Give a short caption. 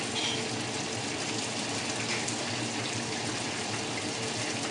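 Battered fish frying in hot oil in a pan: a steady sizzle.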